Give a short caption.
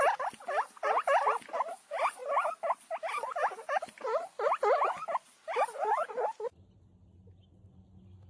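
Guinea pigs munching watermelon.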